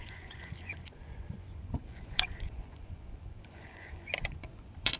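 Fishing gear being handled in a small boat: scattered clicks and knocks, sharpest about two and a half and five seconds in, over a low steady rumble.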